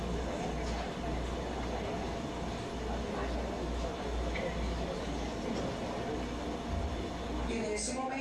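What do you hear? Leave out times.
Indistinct murmur of people talking in a room over a steady low rumble, with a few faint clicks and knocks.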